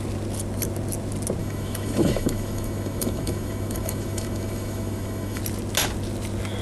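Small metal parts of an Emotator 1200 antenna rotator clinking and tapping as they are handled with a screwdriver and pliers, with one sharper metal click about six seconds in. A low steady hum runs underneath.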